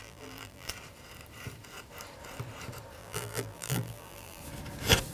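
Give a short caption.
Hand carving gouge cutting into walnut, scooping out a spoon bowl: irregular scraping strokes as shavings come off, with a couple of sharper clicks.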